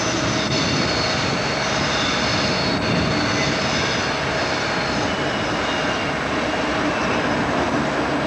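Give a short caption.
Diesel locomotive hauling a freight train past on the main line, its engine running steadily and the wagons rumbling over the rails.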